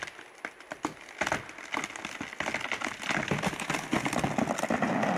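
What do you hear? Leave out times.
A large tree trunk cracking and splintering as the saw cut gives way and the tree starts to fall.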